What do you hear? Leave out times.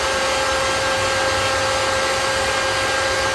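A small blower motor running steadily: an even hiss and hum with a constant whine.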